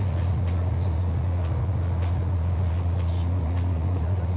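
A steady low hum, with a few light knocks and taps as kitchen items are taken out of a wall cabinet and handled.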